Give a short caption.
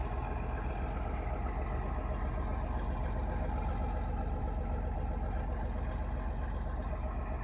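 John Deere tractor engine idling steadily through its vertical exhaust stack just after a cold morning start, the stack smoking.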